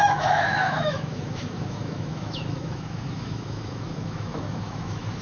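A rooster crows once, a short call of about a second near the start that falls in pitch at its end. Two faint high bird chirps follow later, over a low steady hum.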